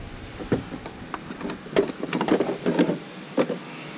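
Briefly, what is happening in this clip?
Scattered plastic clicks, knocks and rattles as a Ford 7.3L Super Duty's stock plastic airbox parts are handled and pulled out of the engine bay. A faint steady hum runs underneath.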